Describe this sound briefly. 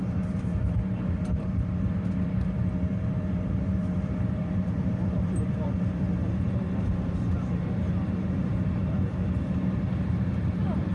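Cabin noise inside an Embraer 175 regional jet taxiing at idle thrust on its GE CF34 turbofans: a steady low hum over a constant rush of engine and air noise.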